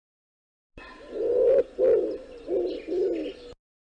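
A pigeon cooing: four low coos in a row that start suddenly about a second in and cut off suddenly before the end.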